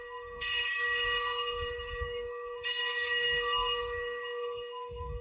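Consecration bell struck twice, the strokes about two seconds apart, each one ringing on with clear steady tones and slowly fading. It marks the elevation of the host after the words of consecration.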